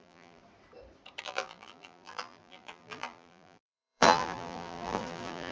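Typing on a computer keyboard: a quick, light run of about a dozen keystrokes. After a brief dropout, a steady hiss of background noise follows.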